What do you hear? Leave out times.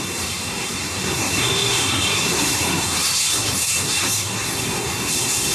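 Hose spray gun jetting water over a tractor with a steady rushing hiss.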